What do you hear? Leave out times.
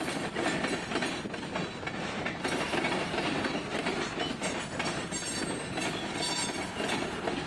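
Covered hopper cars of a freight train rolling past, their steel wheels clattering steadily over rail joints and a track-crossing diamond.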